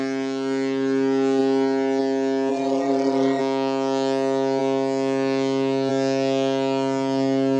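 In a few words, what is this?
ship horn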